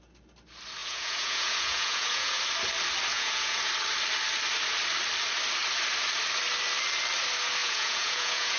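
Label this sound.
frying chicken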